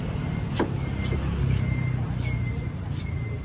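A large knife chopping into the husk of a green coconut: two sharp strikes about three seconds apart, over a steady rumble of street traffic.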